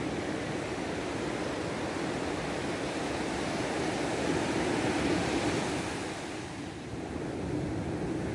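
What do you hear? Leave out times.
Surf breaking and washing up a sandy beach.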